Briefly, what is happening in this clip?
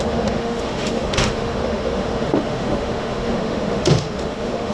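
Three light knocks and clicks of craft supplies being handled and set down on a work table.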